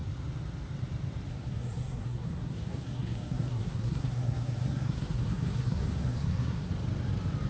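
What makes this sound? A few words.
vehicle engine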